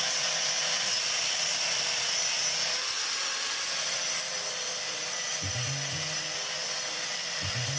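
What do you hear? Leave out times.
Angle grinder with a cut-off disc cutting into a steel motorcycle exhaust silencer: a steady high whine with a grinding hiss.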